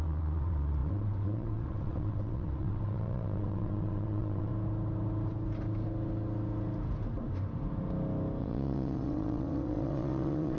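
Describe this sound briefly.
Subaru WRX STI's turbocharged flat-four, fitted with an FP Blue turbo and running on E85, pulling under way as heard from inside the cabin over a steady low road drone.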